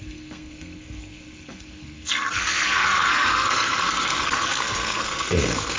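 Beaten egg hitting a hot oiled rectangular tamagoyaki pan: a loud sizzle starts suddenly about two seconds in and carries on steadily as the egg sets.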